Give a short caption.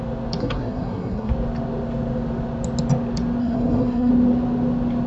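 Scattered computer mouse and keyboard clicks, about ten in all.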